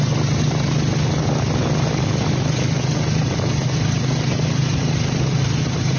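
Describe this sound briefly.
Motorcycle engine running at a steady cruise under way, droning evenly, over a constant rush of wind and road noise.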